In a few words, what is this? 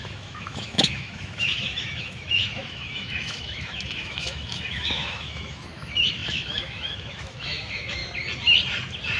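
bird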